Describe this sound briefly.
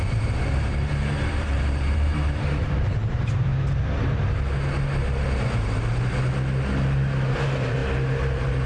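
City street traffic.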